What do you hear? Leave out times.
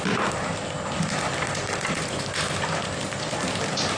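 Rats scrabbling and scurrying over a plastic bucket's rim, its cardboard lid and wooden ramps: scattered light scratches and taps.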